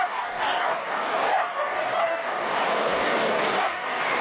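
Dogs barking, several short, sharp barks about a second apart over a steady background hubbub.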